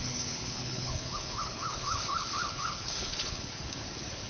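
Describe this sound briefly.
Outdoor ambience of birds and insects.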